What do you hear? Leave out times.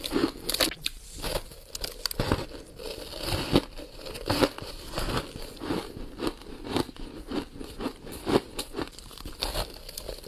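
A person biting and chewing a block of pink-and-white shaved ice, close to the microphone: a steady run of dense, irregular crunches.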